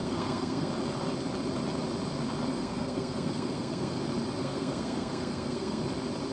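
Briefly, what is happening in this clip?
Handheld gas torch flame running with a steady rushing noise, with a few brief crackles from burning matches.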